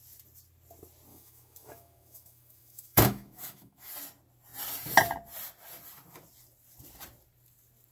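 Kitchen handling noises: two sharp knocks about two seconds apart near the middle, with rubbing and shuffling between them, as bowls and the crock-pot insert are moved about on the counter.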